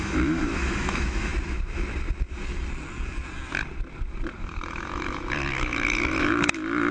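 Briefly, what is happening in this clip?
Onboard sound of a 2013 Honda CRF450R's single-cylinder four-stroke engine, revved up and backed off again and again as the bike races around a motocross track, with a low wind rumble on the microphone.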